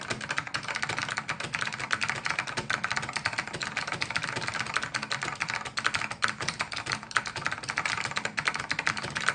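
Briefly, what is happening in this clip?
Fast, continuous typing on a Dell AT101W keyboard fitted with Matias clicky switches (Matias housings on the original black Alps stems): a dense stream of clicky keystrokes.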